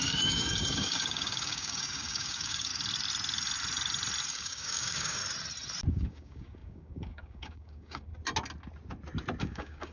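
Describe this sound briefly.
Ridgid cordless drill boring out a rivet.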